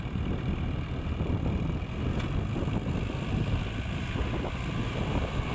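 Diesel engines of a Fiat 480 tractor and an excavator running steadily, with a low rumble, as the excavator pushes the loaded tractor and trailer uphill.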